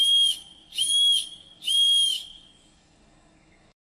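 Three loud, steady blasts on a blown whistle, about one a second, each with a breathy hiss around a single high tone.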